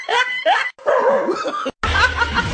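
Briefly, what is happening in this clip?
People laughing hard in quick repeated bursts.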